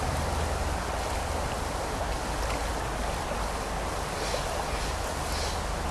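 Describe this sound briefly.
Shallow forest stream flowing over rocks: a steady, even rush of running water.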